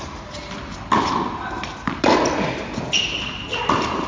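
Tennis ball struck by rackets and bouncing on an indoor hard court during a rally: a string of sharp pops, each ringing briefly in a large hall, the loudest about two seconds in. A high squeak starts about three seconds in and runs to the end.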